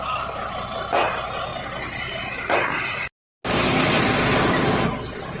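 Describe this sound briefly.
Heavy blows of a hydraulic pile hammer on an excavator-mounted piling rig, driving a concrete pile.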